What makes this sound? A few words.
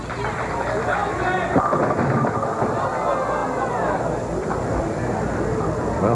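bowling pins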